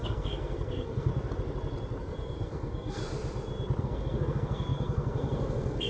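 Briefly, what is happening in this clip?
Motorcycle engine running steadily under way, its rapid firing pulses filling the low end, with traffic around.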